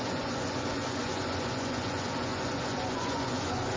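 Steady sci-fi drone: a constant low hum under an even hiss, unchanging throughout.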